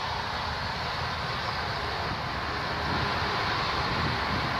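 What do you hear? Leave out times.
Steady rumble and rush of a Fokker 100's Rolls-Royce Tay turbofan engines as the jet rolls out along the runway after landing.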